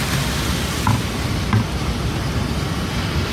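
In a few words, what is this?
rumble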